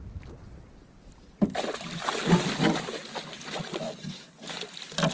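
Northern pike thrashing in a landing net at the water's surface, a loud splashing that starts suddenly about one and a half seconds in and keeps going as the net is lifted.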